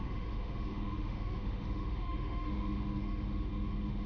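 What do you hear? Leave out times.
Mosquito helicopter's turbine engine and rotor running steadily.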